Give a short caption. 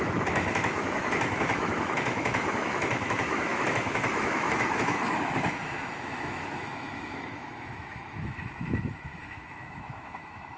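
A passenger train passing at speed.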